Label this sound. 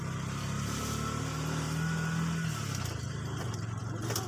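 motorcycle engine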